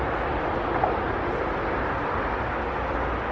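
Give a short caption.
Steady outdoor background noise, an even rush with a low rumble underneath.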